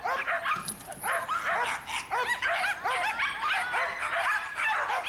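A dog barking and yipping in quick succession, several short high barks a second without a pause.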